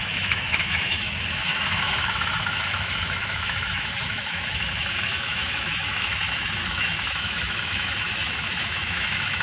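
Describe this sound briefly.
Battery-powered Thomas & Friends toy train running on plastic track: the small electric motor and gears whirring steadily, with the wheels rattling over the track joints.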